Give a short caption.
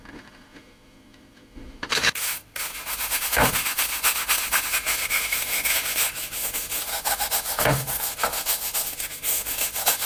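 A stiff hand brush scrubbing flaking red paint and rust off the sheet-metal body of a vintage tin flashlight, in rapid scratchy back-and-forth strokes.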